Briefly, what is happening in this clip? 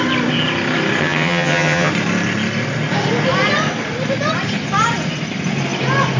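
A motorcycle engine running nearby in a narrow street, with voices in the background.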